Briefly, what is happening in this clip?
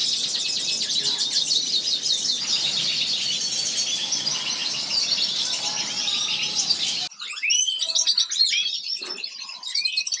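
Many small aviary finches, European goldfinches among them, chirping and twittering in a continuous dense chorus.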